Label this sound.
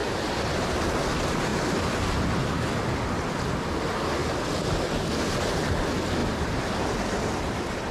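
ocean waves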